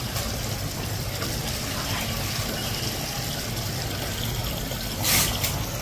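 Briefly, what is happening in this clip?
Steady rush of running water.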